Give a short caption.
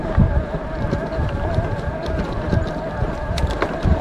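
Electric mountain bike's motor whining steadily as the rider pedals along a dirt trail, with tyres rolling on gravel and scattered clicks and rattles from the bike. There is low wind rumble on the camera microphone.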